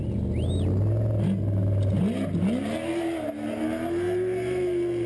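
Off-road race buggy's engine accelerating: its pitch climbs about one and a half seconds in, then holds steady at high revs as the buggy speeds along the dirt course.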